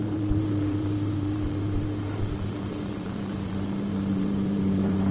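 Steady electrical hum made of several low, unchanging tones, with a faint hiss over it.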